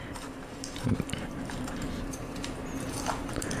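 A plastic spoon scooping wet seeds and pulp out of a halved melon: soft wet scraping and squishing, with one sharper click about a second in and a few small ticks near the end.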